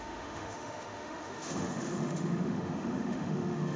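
Skew rolling mill running as its rolls form a red-hot billet into a preform: a low, steady mechanical rumble that comes in about one and a half seconds in.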